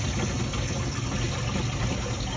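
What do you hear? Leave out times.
Steady rushing noise of running water.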